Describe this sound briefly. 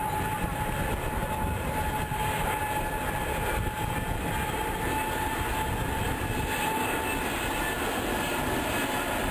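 Steady jet noise from an Airbus A380's four turbofan engines as the airliner flies past low.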